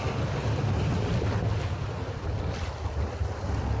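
A small open boat's motor drones steadily while the hull runs through choppy sea, with water splashing and wind noise on the microphone.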